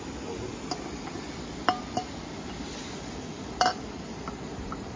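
Metal cooking-pan lid clinking against the pan and the metal dishes beside it: a few sharp, briefly ringing clinks, the two loudest about two seconds apart, over a steady hiss.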